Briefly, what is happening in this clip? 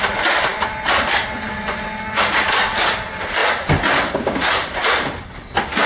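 Nerf foam-dart blasters being fired and cocked in a running dart fight.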